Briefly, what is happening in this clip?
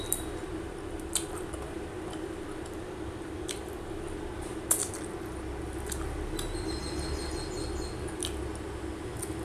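Rice and curry squished and mixed by hand on a stainless steel plate, with scattered small wet clicks and chewing sounds over a steady low hum.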